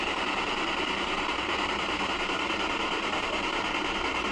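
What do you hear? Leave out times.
Steady hissing noise with a faint low hum, unchanging throughout.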